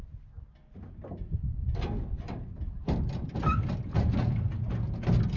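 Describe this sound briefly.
Sheep hooves clattering and scrabbling on the metal mesh floor of a stock crate, with the metal gate and rails rattling.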